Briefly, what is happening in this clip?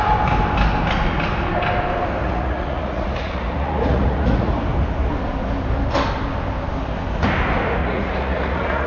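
Ice hockey play in an indoor rink, heard from the stands: voices calling out over a steady hall noise.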